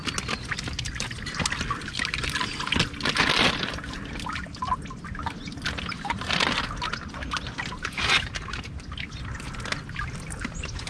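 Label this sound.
dripping water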